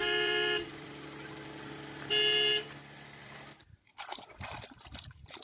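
A vehicle horn honks three times, the first blast short and the last two longer, over a steady drone that stops about three and a half seconds in. After that, water splashes and sloshes as the toy truck is scrubbed by hand in muddy water.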